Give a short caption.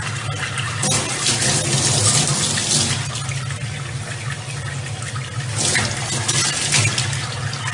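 Tap running into a stainless steel sink.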